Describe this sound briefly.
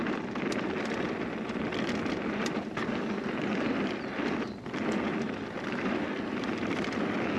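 Mountain bike riding over a dry dirt trail: a steady rush of tyre and trail noise, broken by frequent sharp clicks and rattles as the bike goes over bumps.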